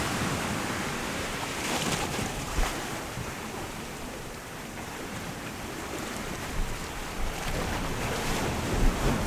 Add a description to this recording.
Chicken sounds, On the coast, Sound of the waves, Zoom H6 XY